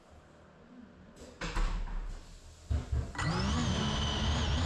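Brushless motors of a GEPRC Cinelog 35 FPV cinewhoop drone spinning up: short bursts about one and a half seconds in, then a steady idle whine from about three and a half seconds in, the drone armed on the table just before takeoff.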